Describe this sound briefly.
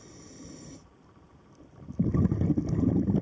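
A scuba diver breathing through a regulator: each breath is a short high hiss as air is drawn in.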